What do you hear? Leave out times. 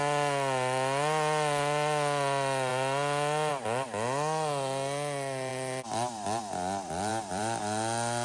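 McCulloch chainsaw fitted with a go-kart engine, run hard while cutting through a large log. Its engine pitch sags and recovers again and again as the chain loads up in the wood.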